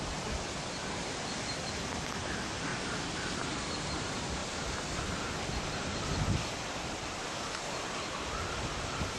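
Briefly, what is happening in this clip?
Steady rushing outdoor noise.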